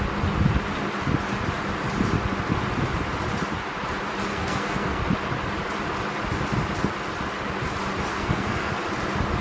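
Steady rushing background noise with an unsteady low rumble, like a running fan or air moving across the microphone; no speech.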